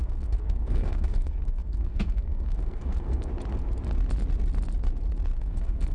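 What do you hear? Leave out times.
Isuzu VehiCross V6 running at low speed on a rough dirt track, heard from inside the cabin. A heavy, steady rumble of engine and tyres dominates, with a few short knocks as it goes over bumps.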